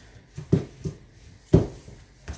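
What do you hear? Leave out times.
Wooden rolling pin rolling out a ball of bread dough on a wooden table.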